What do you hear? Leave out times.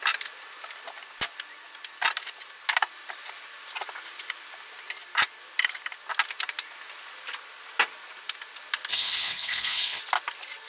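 Metal clicks, clinks and knocks of pipe clamps being slid along their black pipes and tightened against plywood, scattered irregularly throughout.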